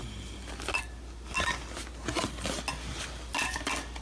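Fingers working a wire-cage-ball cat toy loose from its card packaging: scattered light clicks and clinks of the thin wire and packaging, the loudest pair near the end.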